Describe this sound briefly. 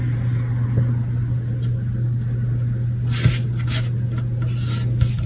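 A steady low machine hum.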